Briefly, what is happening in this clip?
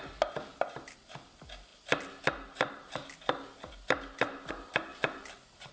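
Chef's knife mincing garlic on a wooden cutting board.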